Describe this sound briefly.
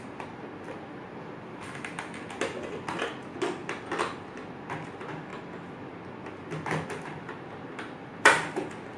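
Plastic parts of a Nerf Zombie Strike Scravenger blaster being handled and snapped together during assembly: irregular clicks, knocks and rattles of hard plastic.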